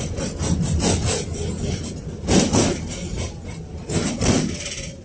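Inside a KTM-5 (71-605A) tram under way: a low rumble from the running gear with irregular rasping, rattling strokes from the car body, getting quieter toward the end.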